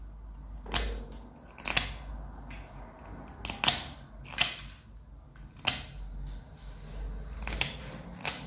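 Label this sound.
whittling knife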